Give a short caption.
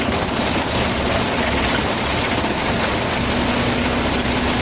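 A bus driving on an unpaved gravel road, heard from inside the cab: a steady engine drone mixed with the constant noise of tyres on the gravel surface.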